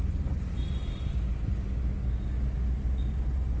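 Steady engine drone and road noise of a goods vehicle, heard from inside its cab while driving in traffic, with a faint, brief high-pitched tone about a second in.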